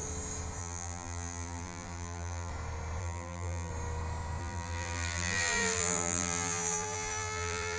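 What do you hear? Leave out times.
Align T-Rex 500 electric RC helicopter in fast forward flight.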